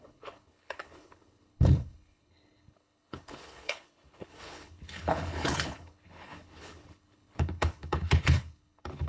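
Handling knocks on a Makita DUC405 cordless chainsaw on a bench: a single heavy thunk about one and a half seconds in, then scraping and shuffling. Near the end comes a quick run of clicks and thuds as the batteries are pushed into their slots.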